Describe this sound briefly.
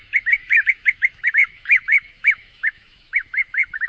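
European bee-eaters calling.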